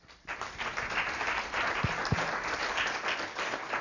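Audience applauding, starting about half a second in.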